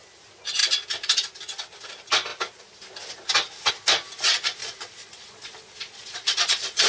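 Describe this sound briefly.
Steel parts of a homemade angle grinder stand being handled and fitted together: irregular metal clinks and knocks, with a few longer stretches of steel scraping against steel.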